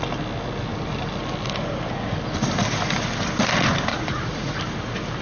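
Hang glider touching down on grass: its wheeled control bar bumps and rolls through the grass in a rustling, clattering burst about two and a half to three and a half seconds in, loudest just before the glider comes to rest on its nose.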